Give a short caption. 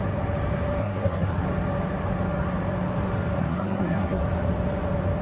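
Steady low drone of a large container ship's engines and machinery as it passes, a constant hum tone over a low rumble.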